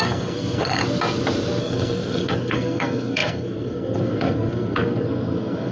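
A stirring utensil knocking and scraping against a square copper-coloured nonstick frying pan as seafood and beaten egg are mixed, with about ten sharp clicks at irregular intervals.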